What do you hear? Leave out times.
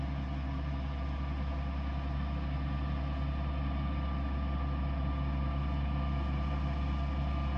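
Kubota Bulltra B1-14 compact diesel tractor running steadily while its flail mower cuts tall grass, growing gradually louder as it approaches.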